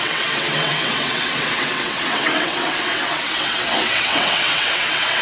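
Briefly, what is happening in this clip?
A handheld electric power tool running steadily with a continuous hissing whine, its lower hum rising and falling as it is worked against the truck's bed rail.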